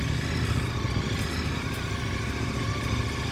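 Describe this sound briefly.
Motorcycle engine running at low speed as the bike rolls slowly over a gravel track.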